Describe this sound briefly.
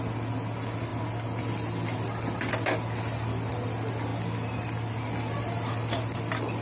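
Chicken tikka grilling on metal skewers over a charcoal grill: a steady sizzling hiss with a constant low hum, broken a few times by sharp clicks of the skewers knocking together as they are turned.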